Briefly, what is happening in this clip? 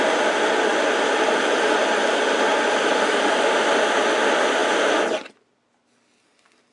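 Propane torch flame hissing steadily as it heats a low-carbon steel rod toward cherry red.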